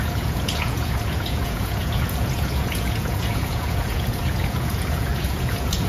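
Rain falling, with scattered drips ticking close by over a low, steady rumble.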